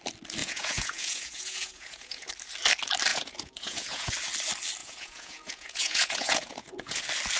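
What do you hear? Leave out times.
Foil hockey card pack wrappers being torn open and crumpled by hand, in repeated bursts of crinkling, with sharp clicks in between.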